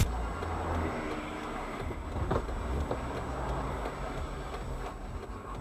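Steady low road and engine rumble from a moving car, as picked up by a dash camera inside it, with a few faint clicks.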